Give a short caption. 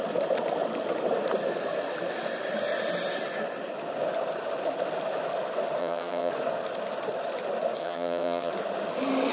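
Underwater ambience picked up through a compact camera's sealed underwater housing: a steady rushing wash of water.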